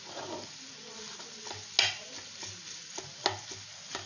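Spatula stirring and mashing a chicken-and-potato filling in a frying pan while it sizzles, with sharp knocks of the spatula against the pan, the loudest about two seconds in and again about three and a half seconds in.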